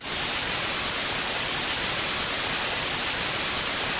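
Television static: a steady, even hiss of white noise, the sound of a TV screen showing snow with no signal. It starts abruptly a moment in.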